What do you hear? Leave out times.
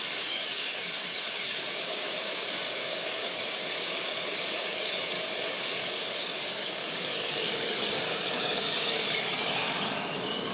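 Rolls-Royce Allison C20 shaft turbine of a motorcycle running with a steady high whine.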